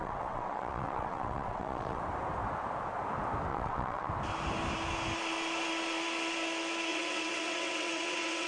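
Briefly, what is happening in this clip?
Personal single-serve blender running with a protein shake in its cup.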